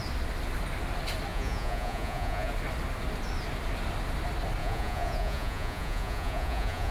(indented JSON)
{
  "title": "NongAn Park, Taipei City - Morning in the park",
  "date": "2014-02-27 06:51:00",
  "description": "Morning in the park, Traffic Sound, Birds singing\nBinaural recordings",
  "latitude": "25.07",
  "longitude": "121.54",
  "timezone": "Asia/Taipei"
}